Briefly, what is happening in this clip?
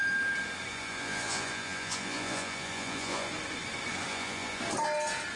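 Hands-on installation noise as a green conveyor belt is fitted over the steel rollers of a roller heat transfer machine.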